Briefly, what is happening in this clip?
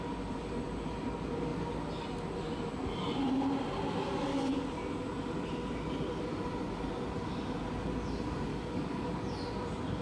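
Kawasaki–CRRC C151B electric metro train passing close by.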